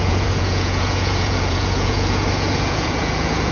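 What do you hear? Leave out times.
Automated side-loader garbage truck's engine running.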